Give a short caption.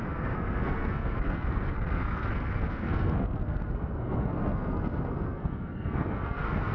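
Wind rushing over a paraglider pilot's action-camera microphone in flight: a loud, steady, rumbling buffet with no engine or voice in it.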